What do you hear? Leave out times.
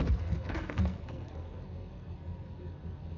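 Ponderosa pine logs sliding off a tipped dump trailer.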